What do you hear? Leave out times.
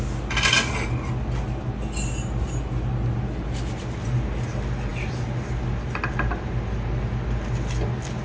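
Small clinks and taps of utensils and dishes at a sushi counter over a steady low hum.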